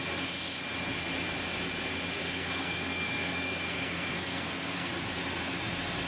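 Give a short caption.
1995 Fadal 4020HT vertical machining center running a dry-run program with no cutting: a steady mechanical hum and hiss as the table moves under the tool.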